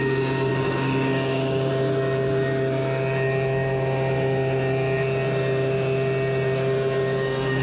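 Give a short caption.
Handheld petrol leaf blower running at a steady, high engine speed, blowing water off wet paving.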